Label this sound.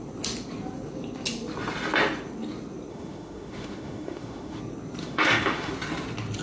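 cutlery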